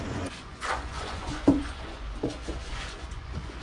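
Drink cans being handled: a few light clicks and knocks, then a sharper click about three and a half seconds in as a can's pull tab is opened.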